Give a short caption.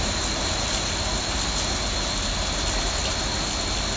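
Heavy rain falling steadily during a thunderstorm, an even hiss with a constant low rumble beneath it.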